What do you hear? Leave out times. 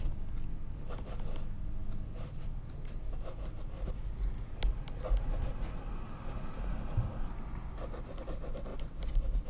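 Graphite pencil scratching and shading on paper in quick, irregular strokes, picked up close by a clip-on microphone on the drawing wrist. A few louder bumps come along the way.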